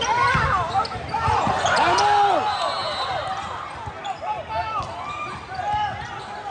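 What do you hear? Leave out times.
Basketball bouncing on a hardwood gym court during game play, with players and spectators calling out.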